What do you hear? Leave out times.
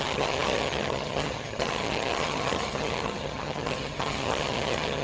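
Fireworks going off.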